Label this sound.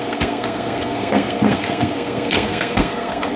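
clicks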